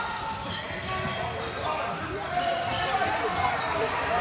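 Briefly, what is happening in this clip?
Basketball game on an indoor hardwood court: the ball bouncing and knocking on the floor, with short squeaks from players' sneakers, under spectators' and players' voices echoing in the gym.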